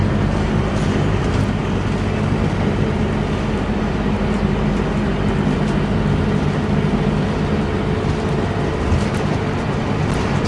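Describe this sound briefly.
Inside the passenger cabin of a 2008 Scania K230UB bus: its five-cylinder diesel engine pulling along the road, with steady road and body noise.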